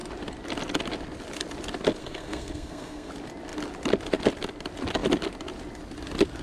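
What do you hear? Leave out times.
Mountain bike riding down a muddy, slippery trail.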